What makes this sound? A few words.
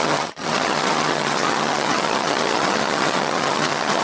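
running water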